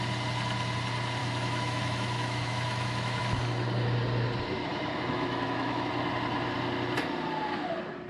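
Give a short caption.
Milling machine spindle running with a drill chuck fitted.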